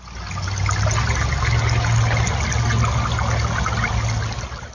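Barbecue sauce bubbling in a cast-iron Dutch oven, a steady run of small pops and crackles over a low rumble, fading in and out.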